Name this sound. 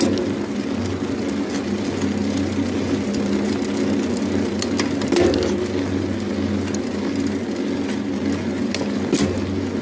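mechanical hum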